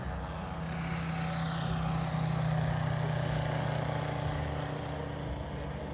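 Petrol engine and propeller of a large RC model airplane in a low flyby: a steady drone that swells to its loudest about two and a half seconds in, with a higher whine falling in pitch as it passes.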